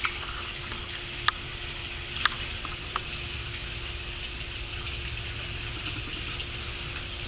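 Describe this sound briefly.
Steady background hiss with a faint low hum, broken by several sharp clicks.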